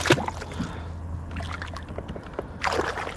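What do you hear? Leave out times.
Water splashing and sloshing beside a kayak as a landing net is dipped and swished through the lake, in four short splashes, the first the loudest, over a steady low hum.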